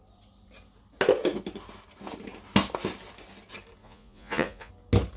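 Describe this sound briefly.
Plastic measuring scoop and powder tub clicking and knocking as shake powder is scooped into a plastic shaker bottle: scattered light knocks and scrapes.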